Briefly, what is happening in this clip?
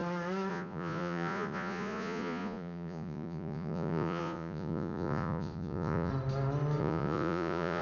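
Rally car engine revving hard.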